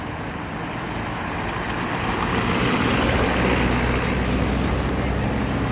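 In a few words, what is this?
vehicle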